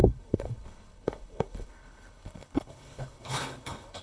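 Camera being handled and moved closer: a loud knock at the start, then a few sharp clicks, a quiet stretch, and a couple of soft rustles near the end.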